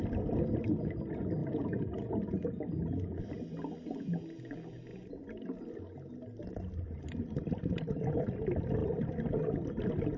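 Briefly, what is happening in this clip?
Muffled underwater sound picked up by a camera held under water.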